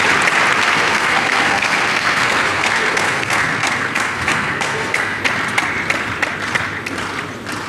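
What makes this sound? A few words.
applause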